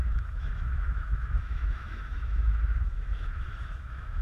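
A snowboard sliding steadily over packed snow, with wind buffeting a GoPro on a pole: an uneven low rumble under a steady hiss.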